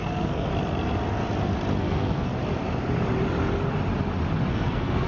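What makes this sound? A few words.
road traffic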